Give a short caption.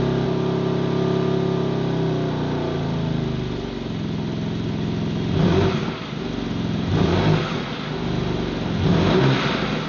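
BMW M3 Touring Competition's twin-turbo 3.0-litre straight-six running just after start-up.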